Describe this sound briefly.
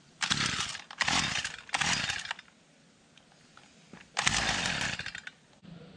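Stihl FS 55 R string trimmer being pull-started on choke: about ten rope pulls in quick groups, each a short burst of the recoil starter cranking the small two-stroke engine, which does not settle into running.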